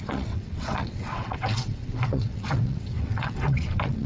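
Small boat on a river, with light, irregular knocks and scrapes against the hull over a low steady rumble.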